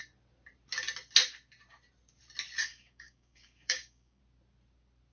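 Metallic clicks and clinks from an AR-style rifle being handled and set down on its bipod on a workbench, in several short clusters with the sharpest knocks about a second in and again about three and a half seconds in.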